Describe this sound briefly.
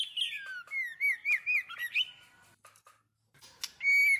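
White-rumped shama singing in phrases of rapidly varied whistled notes, broken by short gaps.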